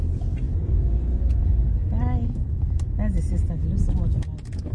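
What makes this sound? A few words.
car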